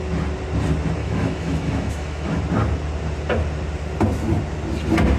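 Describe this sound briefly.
Scattered clanks and knocks of hand-tool work as a wrench turns the nuts and bar of a combine's axle tie rod.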